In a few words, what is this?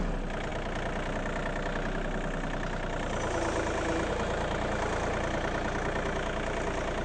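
tractor engine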